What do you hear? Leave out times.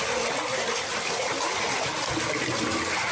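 Water running and pouring steadily with an even rushing splash.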